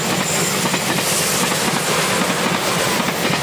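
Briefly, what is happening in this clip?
E351 Super Azusa electric limited express approaching and passing close by at speed, its wheels clattering over the rails.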